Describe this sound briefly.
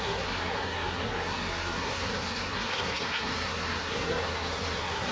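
Heavy diesel engine of a hydraulic excavator running under load with a steady, unchanging drone.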